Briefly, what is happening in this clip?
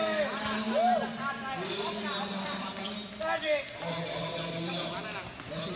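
Futsal ball kicked and bouncing on a hard indoor court, echoing in a large hall.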